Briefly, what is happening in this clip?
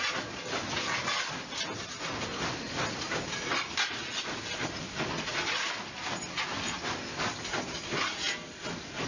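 Steam locomotive heard from its cab while under way: a steady hiss of steam mixed with clattering and knocking from the engine and rails.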